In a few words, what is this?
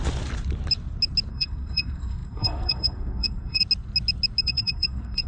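pinpointer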